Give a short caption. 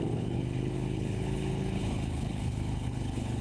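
Cruiser motorcycle engine running under way with low wind and road rumble.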